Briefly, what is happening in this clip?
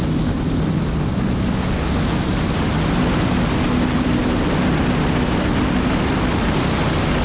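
Go-fast powerboat running at speed, its engines a loud, steady drone under a constant rush of wind and water.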